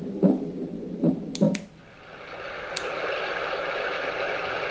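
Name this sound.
sleep aid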